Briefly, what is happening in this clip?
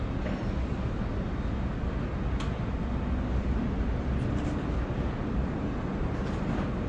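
City street ambience heard while walking: a steady low rumble of distant traffic.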